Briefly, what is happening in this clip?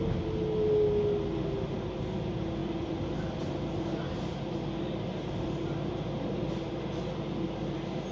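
Docklands Light Railway train running, heard from inside the carriage: a steady rumble and hum.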